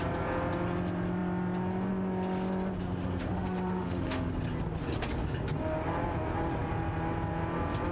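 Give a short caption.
Rally car engine at full throttle, heard from inside the cabin.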